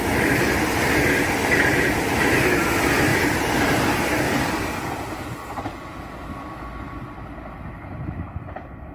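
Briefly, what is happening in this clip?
Trenitalia Frecciarossa high-speed electric train passing through the station at speed without stopping.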